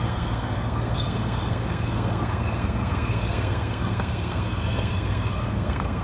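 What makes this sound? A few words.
engine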